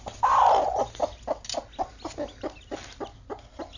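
A broody hen sitting on her eggs and newly hatched chicks gives a rough, drawn-out squawk about half a second in, then a quick run of short clucks, about four or five a second. It is a broody hen's defensive protest at a hand reaching into her nest.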